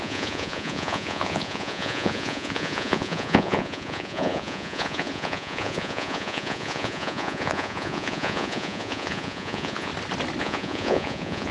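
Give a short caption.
Heavy rain pouring down in a dense, steady rush.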